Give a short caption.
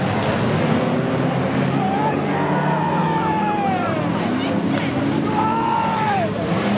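A pack of 3-litre banger racing cars running hard round the oval, several engine notes rising and falling as the drivers rev and lift, with occasional bangs from car-to-car contact.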